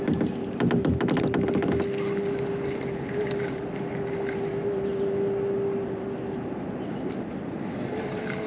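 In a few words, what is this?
boat motor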